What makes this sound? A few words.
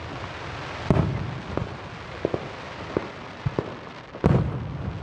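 fireworks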